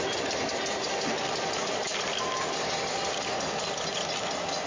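Diesel-electric freight locomotive's engine running as it passes close by, with a steady rapid throb.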